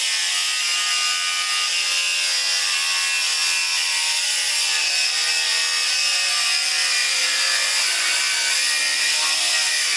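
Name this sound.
angle grinder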